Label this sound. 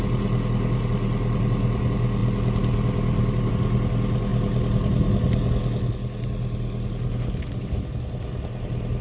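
excavator engine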